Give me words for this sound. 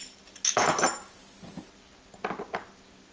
Sound effects > Objects / House appliances
3 shot glasses set down. 3 shots poured from a bottle with spout. Bottle set down.